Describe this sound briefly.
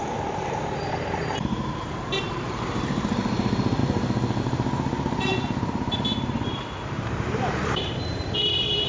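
Busy town street traffic: motorcycle and auto-rickshaw engines running, with short horn toots sounding again and again, over a hubbub of voices.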